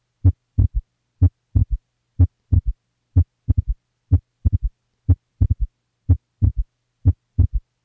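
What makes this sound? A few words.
heartbeat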